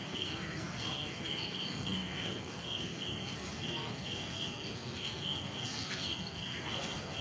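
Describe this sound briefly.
Crickets chirping in a steady pulsed trill over a constant high-pitched whine, with a few faint clicks.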